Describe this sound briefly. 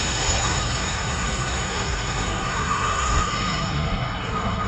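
GB Railfreight Class 66 diesel locomotive, with a two-stroke V12 engine, hauling a dead Class 92 electric and pulling away into the distance.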